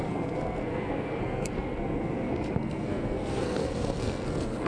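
Wind buffeting the microphone on open ice: a steady low rumbling noise, with a few faint clicks.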